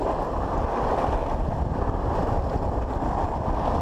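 Steady rush of wind over the microphone mixed with the rumble of longboard wheels rolling fast on tarmac during a downhill run.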